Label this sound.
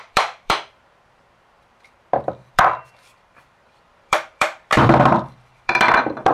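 sandpaper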